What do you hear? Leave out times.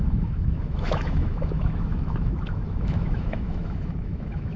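Wind noise buffeting the microphone over small sea waves lapping in shallow water.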